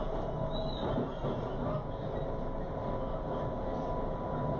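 Electric commuter train heard from inside the passenger car while under way: a steady rumble of wheels on rails with a thin steady whine. A short high squeal comes about a second in.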